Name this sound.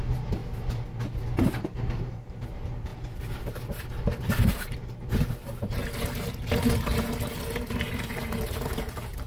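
sponge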